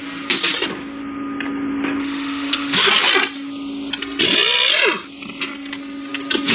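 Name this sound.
air tool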